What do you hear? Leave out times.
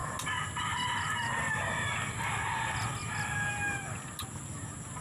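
Backyard chickens clucking and calling.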